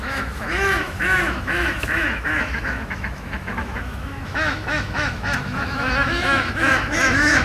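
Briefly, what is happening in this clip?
Domestic fowl calling repeatedly.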